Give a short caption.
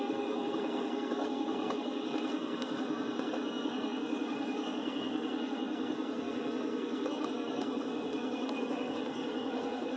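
Loaded grain hopper cars of a Lionel O-gauge model train rolling along the track, a steady rumble of metal wheels on the rails.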